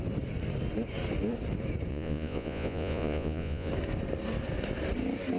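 Enduro dirt bike's engine running under way, its revs rising and falling as it is ridden over a rough trail, heard from a helmet-mounted camera with a heavy, rough rumble underneath.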